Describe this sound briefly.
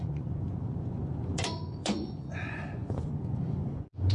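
Steel drum-brake hardware and hand tools clinking and clanging while rear brake shoes are fitted.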